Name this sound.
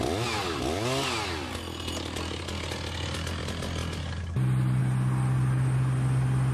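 chainsaw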